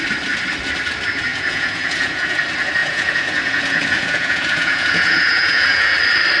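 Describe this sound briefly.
Sound-fitted (DCC) model steam locomotives playing steam sounds through their onboard speakers.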